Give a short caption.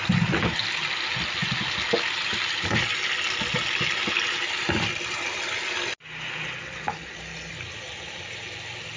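Tap water running and splashing onto vegetables in a plastic basin, with scattered knocks as they bump against each other and the basin.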